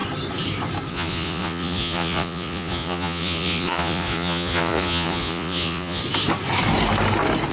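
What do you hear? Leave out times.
Scattered clicks and knocks of an Epson T60 inkjet printer's plastic and metal chassis and carriage parts being handled during reassembly.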